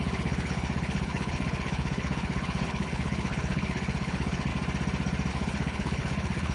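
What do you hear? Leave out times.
Small gasoline engine idling steadily, most likely the portable band sawmill's engine left running while the log is turned, with no change in speed or load.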